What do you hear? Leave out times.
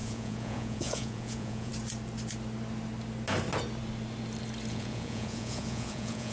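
Gloved hand working water into starch in a thin aluminium bowl, the bowl knocking and clattering a few times.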